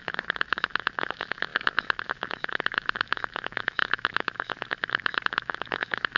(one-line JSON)
{"title": "Kelmė, Lithuania, underwater rhythms", "date": "2019-07-23 13:15:00", "description": "underwater recording in city's pond", "latitude": "55.63", "longitude": "22.94", "altitude": "114", "timezone": "Europe/Vilnius"}